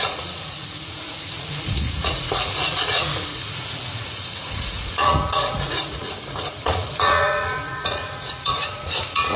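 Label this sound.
wok frying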